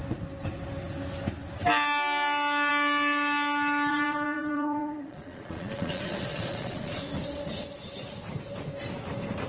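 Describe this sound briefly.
ICF CNG DMU passenger train passing at close range: wheels rumbling and clattering over the rails.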